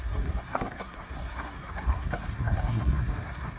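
Wind rumbling on the microphone, with faint irregular knocks from a horse stepping through sand.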